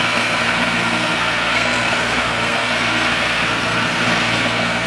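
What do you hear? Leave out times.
Steady background hum and hiss, even in loudness, like a distant running machine or engine.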